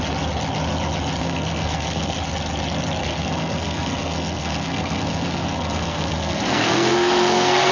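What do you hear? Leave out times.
V8 engine of a two-seat dragster idling steadily.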